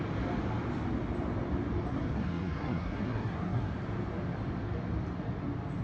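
An MTR Island Line M-Train standing at an underground platform, giving off a steady rumble and hum.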